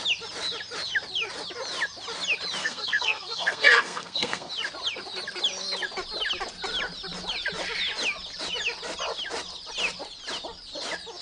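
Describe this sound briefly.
A brood of chicks peeping nonstop, many short, high, falling peeps overlapping.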